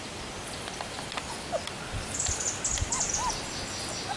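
A small bird twittering high-pitched for about a second and a half, starting about two seconds in, over faint quiet with scattered soft ticks.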